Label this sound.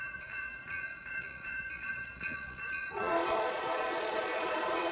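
train horn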